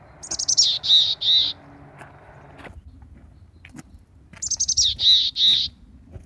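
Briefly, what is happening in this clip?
Birds calling.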